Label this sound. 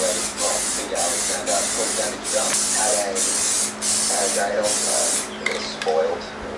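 spray can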